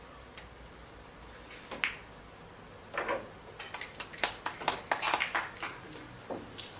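A pool cue strikes the cue ball about two seconds in, and a ball knock follows about a second later. Then comes a quick run of sharp clicks of pool balls knocking together, with scattered clicks near the end, as the balls are gathered for the next rack.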